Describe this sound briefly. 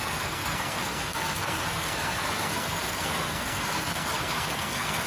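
A steady, even hiss like rain falling.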